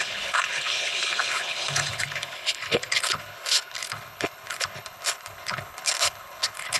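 Irregular sharp metallic clicks and clinks as a Porsche 944 engine is turned over by hand after a new timing belt is fitted, the cam gear and belt rotating slowly.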